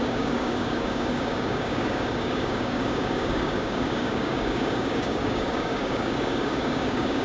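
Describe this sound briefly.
Car interior noise while driving on a wet, slushy road: steady engine and tyre hiss heard inside the cabin as the car pulls away from a stop.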